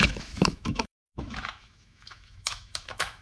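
Scattered light clicks and knocks of metal brake parts and tools being handled at a car's rear wheel, broken by a sudden cut to total silence a little over half a second in.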